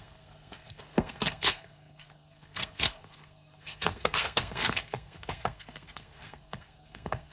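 A run of irregular thuds and knocks on a hard surface: a few single blows, then a quick cluster about four to five seconds in, over a steady low hum.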